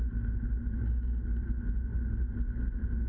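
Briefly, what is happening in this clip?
Snowmobile running steadily at trail speed, heard from on board the machine: a continuous heavy low engine and track rumble with a steady higher drone, and no pauses.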